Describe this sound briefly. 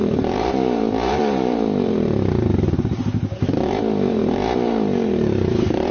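Hero HF Deluxe BS6's single-cylinder four-stroke engine running through an aftermarket Yamaha RX100-style silencer with its baffle tube removed. The throttle is blipped again and again, the exhaust note rising sharply and falling back each time.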